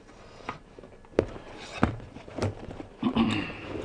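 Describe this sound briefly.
Handling a pleated RV blind: irregular light clicks and taps from the blind's metal rail and rustling of the pleats while the slack is pulled out of the cord.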